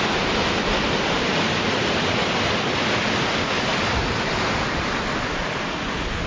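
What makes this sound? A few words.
rushing water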